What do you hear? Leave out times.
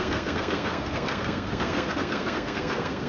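Manifest freight train's cars (covered hoppers, tank cars and a boxcar) rolling past, their steel wheels clicking and clattering over the rails in a steady, loud rumble.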